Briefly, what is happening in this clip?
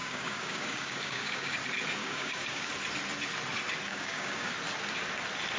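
Several model trains running at once around the tracks of a layout: a steady whirr of small electric motors and wheels rolling on rail, with short clicks now and then.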